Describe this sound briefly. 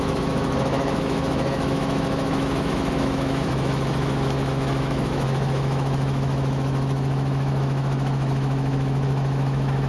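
Cabin noise inside a Robinson R44 helicopter descending to land: the steady, even drone of its rotors and six-cylinder Lycoming piston engine, with a strong low hum.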